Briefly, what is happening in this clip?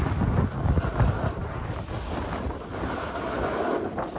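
Wind rushing over the microphone together with skis scraping and hissing over packed snow during a downhill run. The rush swells and eases with speed and turns.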